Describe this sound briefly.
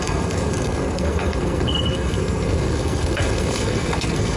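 Fried rice sizzling in a hot pan, with the metal ladle or spatula clinking sharply against the pan again and again as the rice is stirred and tossed.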